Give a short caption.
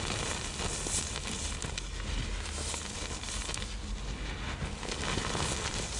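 Pressed blocks of iron oxide powder and cornstarch being crushed and crumbled by hand, a run of many small dry crunches and clicks.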